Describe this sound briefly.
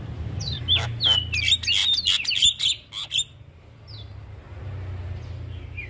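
Javan myna (jalak kebo) calling and singing: runs of sharp, rapid clicks and rattles mixed with chattering, bending whistled trills, in bouts separated by short pauses.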